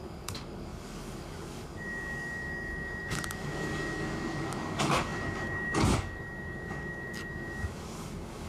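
Stockholm metro train's sliding doors closing: a steady high warning tone sounds for about six seconds, with a few knocks and then a heavy thump about five and a half seconds in as the doors shut.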